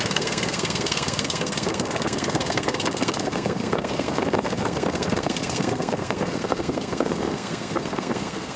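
Bangka outrigger boat's engine running under way with a rapid, steady beat, mixed with wind and water rush. It eases off slightly near the end.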